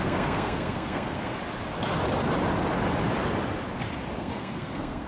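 Ocean surf washing in, with one wave swelling about two seconds in, then slowly fading out.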